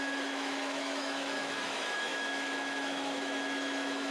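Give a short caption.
Bucket-top shop vacuum switched on, whining up to speed and running steadily as the suction for a vacuum-forming table.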